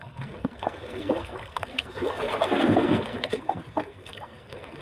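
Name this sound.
sea waves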